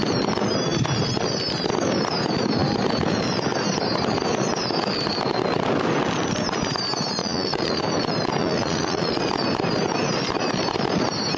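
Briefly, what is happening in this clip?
A fireworks display going off continuously with dense, loud crackling and popping.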